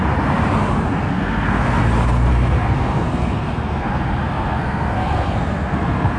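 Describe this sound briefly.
Road traffic on a busy multi-lane street: cars swishing past one after another.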